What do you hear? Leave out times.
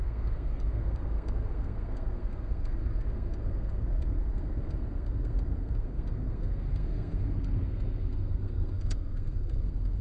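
A 1991 Mercedes-Benz 190D 2.5 Turbo's OM602 five-cylinder turbodiesel pulling the car along, heard from inside the cabin over a steady low road rumble. The engine note rises and falls a few times as the revs change.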